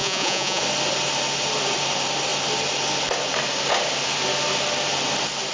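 Biesse Rover 322 CNC router running: a steady, airy machine hiss over a constant low hum. A couple of light knocks come about three and a half seconds in.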